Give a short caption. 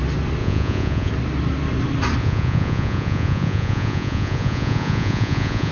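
Steady low hum of vehicle traffic and engines around the workshop.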